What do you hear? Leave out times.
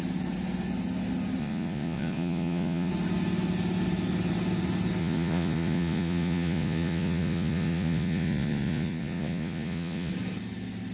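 Hydraulic excavator's diesel engine running steadily, swelling and easing with the load as the bucket digs soil.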